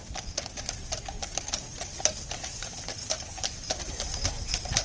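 Hooves of a team of Percheron draft horses on pavement: a quick, irregular run of sharp clip-clops.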